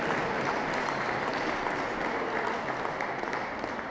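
Ringside audience applauding steadily, a dense patter of many hands clapping that eases off slightly near the end.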